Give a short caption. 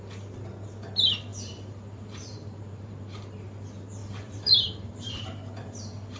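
Lemon-bellied white-eye (kecial kuning) giving its 'ciak ciak' call.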